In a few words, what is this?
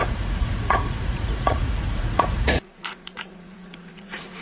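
toy golf club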